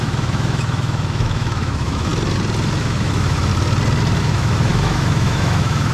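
Adventure motorcycle engine running steadily, with a constant rushing noise over it.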